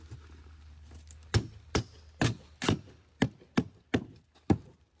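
Pink extruded-polystyrene foam insulation board being knocked down into a wooden floor frame: a run of about eight sharp knocks at roughly two a second, starting about one and a half seconds in.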